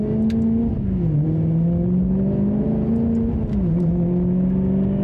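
The Maserati GranTurismo S's 4.7-litre Ferrari-derived V8, heard from inside the cabin through its factory sport exhaust, accelerating hard. The revs climb steadily and drop sharply twice, about 0.8 s in and about 3.6 s in, as it upshifts through the gears.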